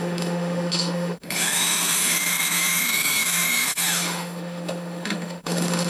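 Electric hand mixer beating margarine and icing sugar in a glass bowl: the motor whirs up about a second in, runs for about two and a half seconds, then winds down.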